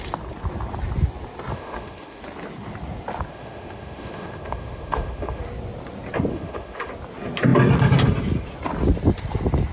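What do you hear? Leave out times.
Footsteps on gravel and handling noise on a skid steer loader's body panels.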